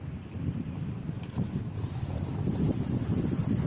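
Wind buffeting the microphone: an uneven low rumble that gusts up and down.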